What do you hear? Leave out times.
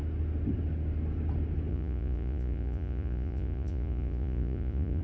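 Steady low engine rumble.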